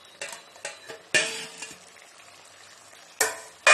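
Metal cooking pot's steel lid clanking against the pot rim as it is lifted off and handled: five metallic knocks with a short ring, the loudest about a second in and near the end.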